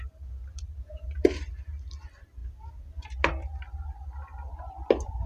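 A steel spoon clinks faintly against a ceramic plate three times while serving rice, over a steady low rumble.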